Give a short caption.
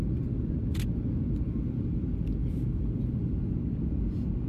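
Steady low rumble of a Boeing 737-800's CFM56 turbofans and airflow, heard inside the passenger cabin during the descent.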